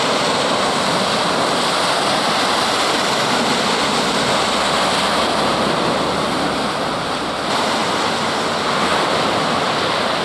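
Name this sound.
ocean waves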